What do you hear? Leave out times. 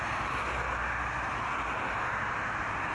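Steady road traffic: cars passing on a multi-lane road, tyre and engine noise with a low rumble underneath.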